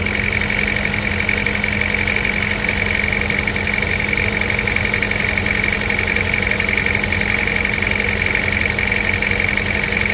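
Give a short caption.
Van engine idling steadily at about 1,000 rpm, a constant hum with no change in speed.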